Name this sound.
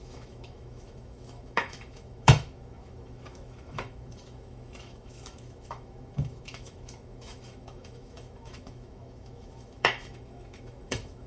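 card handling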